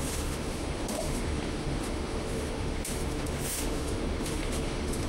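A few faint soft knocks and squishes as peeled bananas are dropped into a stainless-steel mixer-grinder jar onto apple pieces and dates, over a low steady hum.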